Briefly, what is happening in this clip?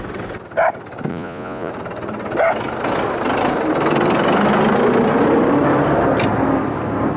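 A dog barking.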